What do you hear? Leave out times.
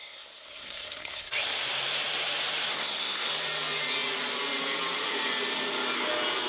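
Corded angle grinder with a thin cut-off wheel cutting steel bar, its motor whining at full speed in two long runs with a short let-up and spin-up between them.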